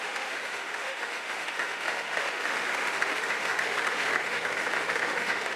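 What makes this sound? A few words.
applause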